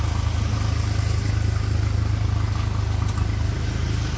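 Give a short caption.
An engine idling steadily, a continuous low hum.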